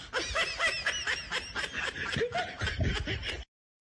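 High-pitched laughter in quick rapid bursts that cuts off abruptly about three and a half seconds in.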